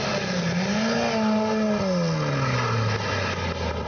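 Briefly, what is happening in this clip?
Rally car engines at full throttle on a stage. First a BMW E30 M3 accelerates hard, its pitch climbing.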